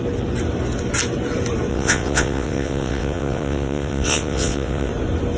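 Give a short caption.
White athletic tape pulled off the roll and torn by hand while an ankle is wrapped.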